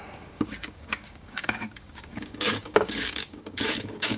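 Hand tools tightening small nuts and washers onto an LED light's mounting studs through a plastic housing: scattered clicks and knocks, then three short louder bursts in the second half.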